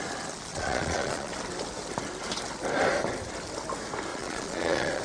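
Wet snow and sleet falling steadily on an umbrella held over the microphone, with wind, making an even hiss with soft swells about every two seconds.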